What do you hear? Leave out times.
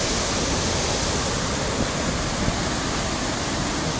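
Water released through a dam gate, rushing and churning as white water into the river below: a steady, full rushing noise.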